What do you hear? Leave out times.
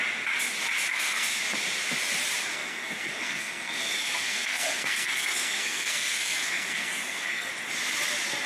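A large cardboard shipping carton being opened by hand: flaps scraping and knocking, and plastic wrapping crinkling, over a steady hiss.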